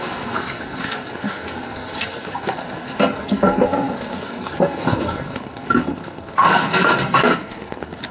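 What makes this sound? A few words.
kitchen faucet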